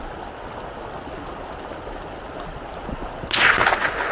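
A gunshot about three seconds in: one sharp crack followed by a short, ragged tail of echoes, over a faint steady rush.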